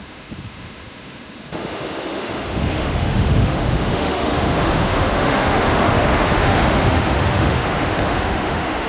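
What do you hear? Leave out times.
Sea waves breaking and washing up a sandy beach, a steady surf that swells and eases with each wave.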